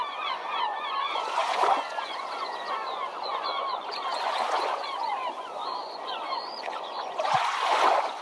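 A flock of birds calling, many short overlapping cries at once, with a rushing noise that swells and fades three times.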